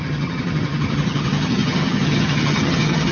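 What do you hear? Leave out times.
Double-deck regional passenger train hauled by an FS E.464 electric locomotive passing close by at speed.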